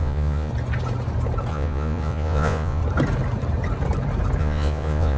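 Golf cart running as it is driven: a steady low rumble, with a few light clicks or rattles about two seconds in.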